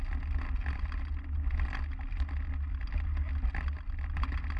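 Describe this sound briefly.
Mountain bike riding over a dirt trail, heard from a bike-mounted action camera: a steady, loud, dull rumble of wind and vibration on the microphone over the hiss of knobby tyres on dirt, with scattered small clicks and rattles from bumps.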